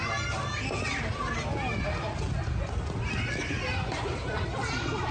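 Children and adults in a crowd talking and calling out, with voices overlapping.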